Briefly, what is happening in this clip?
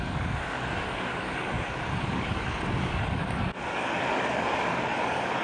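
Bombardier Dash 8 Q400 turboprop taxiing, its two Pratt & Whitney PW150A engines and six-blade propellers making a steady, hissing whine.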